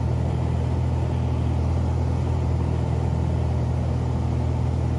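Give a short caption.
Cessna 182's piston engine and propeller running steadily at a constant note, heard inside the cabin, with airflow noise over the airframe, as the aircraft descends toward landing.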